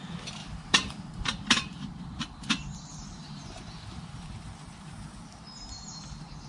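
A stainless-steel camp kettle clinking as it is lifted on a stick and hung back on a pot-hanger: about five sharp metal clicks and knocks between a half and two and a half seconds in. Faint high bird calls come near the end.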